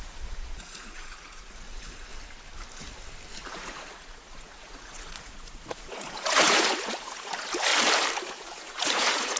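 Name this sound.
canoe paddle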